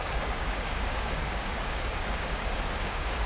Wuhletal, Biesdorf, Berlin - river Wuhle, train passing-by
Berlin, near S-Bahn station Wuhletal, water flow of river Wuhle, a freight train passing-by
(SD702, DPS4060)